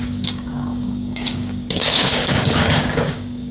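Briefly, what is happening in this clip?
Clinks and rattles inside a ceramic mug as a small dog pushes its nose into it after food.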